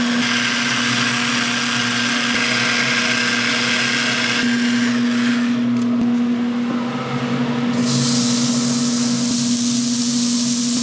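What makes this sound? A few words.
machine hum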